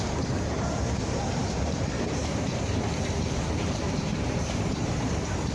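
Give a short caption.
Automatic cartoning machine running steadily: an even, dense mechanical clatter from its flighted infeed conveyor and carton-loading mechanism as it packs single wrapped bars into cardboard cartons.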